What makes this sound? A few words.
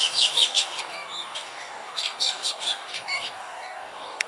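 cockatoo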